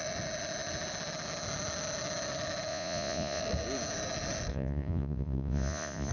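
Big-game reel's drag screaming as a bluefin tuna pulls line off against heavy drag: one steady high whine that cuts off abruptly near the end.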